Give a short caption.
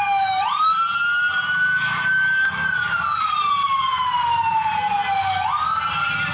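An emergency vehicle's siren wailing.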